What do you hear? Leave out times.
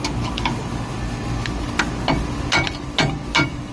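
Sharp metal clicks and taps, about a dozen at irregular spacing, as a screwdriver pries and knocks at stuck brake caliper hardware.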